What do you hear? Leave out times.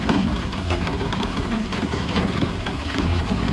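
Moderate summer rain falling on a roof window (skylight): a steady, even patter of many small drop impacts on the window.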